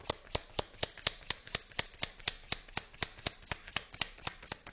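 A deck of tarot cards being shuffled by hand: a steady run of quick, even card clicks, about eight a second.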